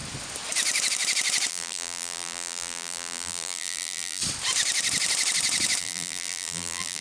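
Airsoft gun firing on full auto in rapid rattling bursts: a short burst about half a second in, then a long burst that runs on with one brief break near the end.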